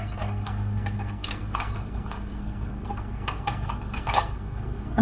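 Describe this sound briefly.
Makeup brushes and pencils clicking and rattling against each other and their cup as a hand sorts through them, in light, irregular clicks.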